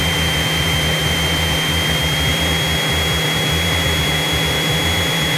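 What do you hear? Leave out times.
Cessna 172 in flight: a steady drone of engine, propeller and rushing air.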